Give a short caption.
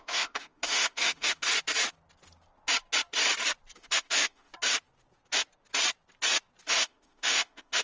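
Rough scraping strokes of a hand tool over the ground.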